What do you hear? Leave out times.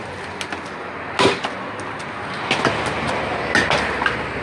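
Hatchets chopping dry firewood.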